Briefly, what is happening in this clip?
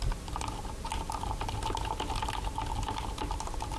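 Typing on a RAMA WORKS M60-A 60% mechanical keyboard fitted with Aliaz Silent Tactile 60g switches.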